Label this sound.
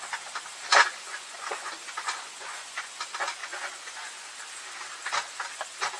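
blind clip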